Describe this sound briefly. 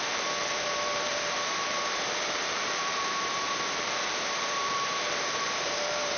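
Maize flour milling plant running: a steady, dense whoosh of blowers, air conveying and roller mills, with faint steady whining tones over it.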